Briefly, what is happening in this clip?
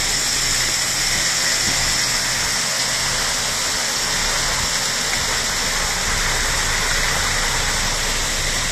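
Small waterfall splashing down a rock face into a stream, a steady rush of water.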